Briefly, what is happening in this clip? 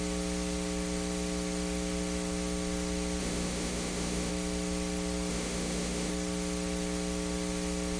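Steady electrical hum with hiss, a buzz made of several fixed tones that never changes.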